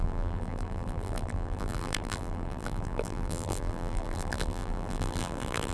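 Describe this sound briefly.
Styrofoam takeout clamshell and the aluminium foil around a pita being handled: scattered short crinkles and clicks over a steady low rumble.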